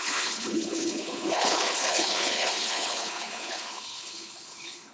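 Crane toilet flushing: a sudden loud rush of water swirling down the bowl, a strong flush that fades over the last couple of seconds and dies away about five seconds in.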